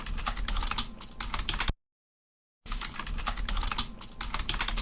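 Rapid keyboard typing clicks in two runs of about two seconds each, broken by about a second of dead silence.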